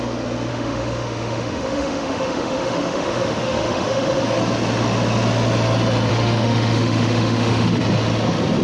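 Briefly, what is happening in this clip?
JCB backhoe loader's diesel engine running as the machine drives past along the rails, growing louder as it nears and fading as it moves away.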